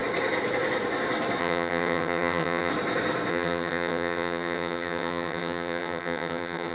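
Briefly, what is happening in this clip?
Bachmann G-scale James model locomotive running along the track: a steady whirr of its electric motor and gears with the wheels rolling on the rails.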